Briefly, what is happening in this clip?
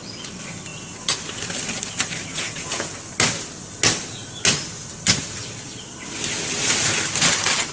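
Sharp knocks of a machete chopping wood, several in quick succession, alternating with the swishing rustle of leafy branches being dragged and laid in place.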